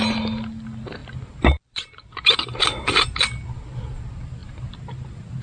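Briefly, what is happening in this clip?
Fabric and backpack rustling as a towel and gear are handled.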